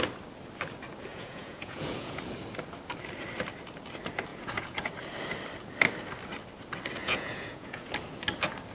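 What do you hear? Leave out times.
Scattered small plastic clicks and taps as hands handle the gimbal assembly and wiring inside an opened FrSky Taranis X9D radio transmitter case, irregular and faint.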